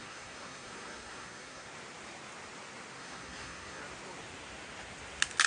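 Steady rushing outdoor background noise, with two sharp clicks close together near the end.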